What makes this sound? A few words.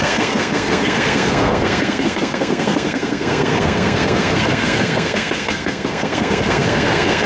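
freight train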